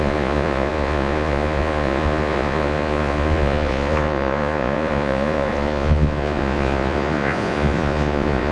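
Rush Model 380 drill grinder running, a steady mechanical whir with a hum and a few faint steady tones.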